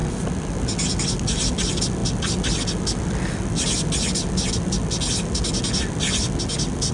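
Felt-tip whiteboard marker writing: faint, scratchy strokes of the tip in quick runs, with short pauses between words.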